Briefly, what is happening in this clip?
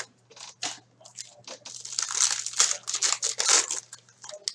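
Hands tearing open a hockey card box and its foil-wrapped card pack.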